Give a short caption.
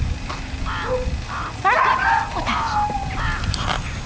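A woman's voice speaking briefly and softly.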